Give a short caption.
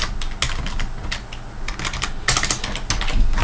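Typing on a computer keyboard: irregular key clicks.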